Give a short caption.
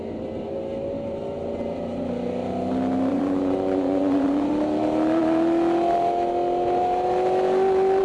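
1964 Ford Mustang race car's 289 Windsor V8, heard from inside the cabin, running hard at racing speed. Its note climbs under acceleration and drops sharply at the gear changes and lifts, several times over.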